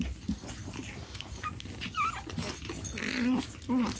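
Pug puppies vocalising as they wrestle: a short high whine about two seconds in, then several short play growls and yips near the end, over small scuffling and rustling.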